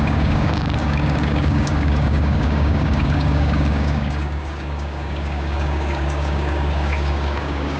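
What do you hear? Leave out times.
Homemade ultrasonic humidifier running: a small water pump's discharge line pours and trickles steadily into the bucket sump, over the steady hum of the unit's 80-watt AC fan motor.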